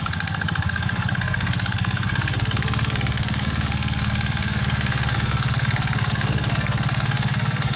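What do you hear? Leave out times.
Small engine of a two-wheel walking tractor chugging steadily, growing louder as it approaches.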